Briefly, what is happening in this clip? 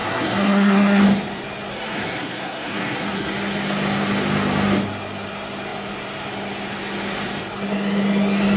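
Whirlpool front-loading washing machine running with a steady hum.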